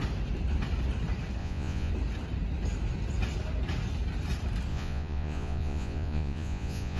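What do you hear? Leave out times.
A train running past: a steady low rumble.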